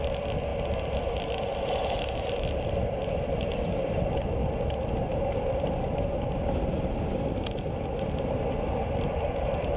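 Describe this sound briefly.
Steady rush of wind and road noise on a handlebar-mounted action camera of a road bike riding over asphalt.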